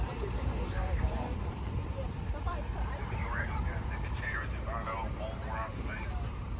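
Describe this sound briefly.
City street ambience: a steady low rumble of road traffic, with a truck passing, and faint voices of people talking in the background.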